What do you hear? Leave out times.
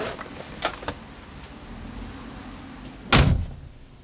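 Someone climbing out of a car's driver's seat: clothing rustling against the leather seat with a few clicks and knocks.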